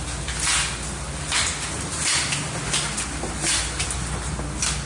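Footsteps scuffing on a tiled floor: five short, soft scuffs at uneven intervals.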